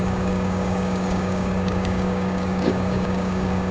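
Steady low electrical or fan-like hum over a constant hiss, with a couple of faint clicks about two and three seconds in.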